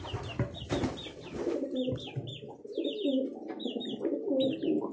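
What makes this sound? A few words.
pigeon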